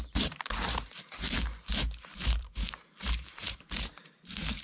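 Knife blade scraping scales off a whole whitefish in quick repeated strokes, each a short crisp rasp with a low thud under many of them.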